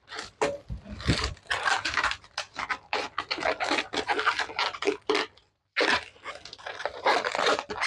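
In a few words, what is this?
balloon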